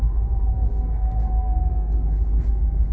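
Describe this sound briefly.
Electric passenger train running, heard from inside the carriage: a steady low rumble with motor whines that glide slowly downward in pitch.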